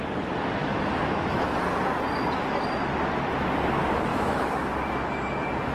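Steady city road-traffic noise, a continuous rush that grows a little louder about one and a half seconds in and holds.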